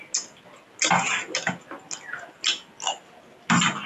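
Metal spoon clinking and scraping on a stainless steel plate while scooping pasta, with chewing, in irregular short bursts.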